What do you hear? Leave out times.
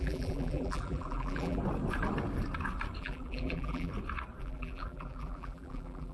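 Ride noise of a Ninebot ES2 electric kick scooter on concrete: a steady rumbling rattle from its small wheels and frame, with a few sharp clicks.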